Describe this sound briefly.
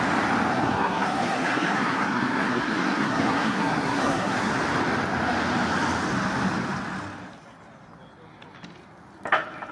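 Steady road traffic.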